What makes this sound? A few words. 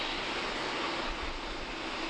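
jet engine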